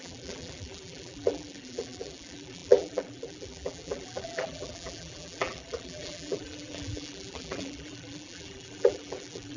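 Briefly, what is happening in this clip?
Wooden spatula stirring and chopping ground beef in a frying pan, knocking and scraping against the pan at irregular moments.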